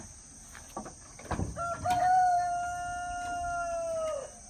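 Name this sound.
rooster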